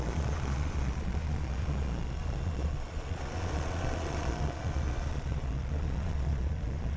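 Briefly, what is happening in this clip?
Motorcycle riding with heavy wind buffeting the microphone.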